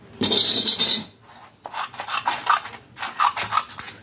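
A loud rustle about half a second in, then small scissors snipping through kraft cardstock in a run of quick, scratchy cuts.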